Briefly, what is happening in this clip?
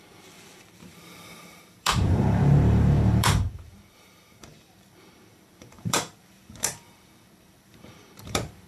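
Switches and push-button circuit breakers clicking on a yacht's DC electrical panel.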